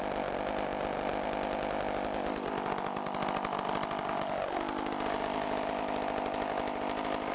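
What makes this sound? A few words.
chainsaw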